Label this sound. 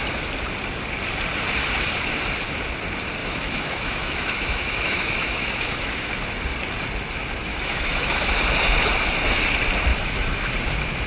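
sea waves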